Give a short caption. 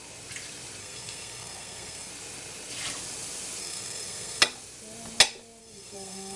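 Kitchen tap running into a sink during hand dishwashing.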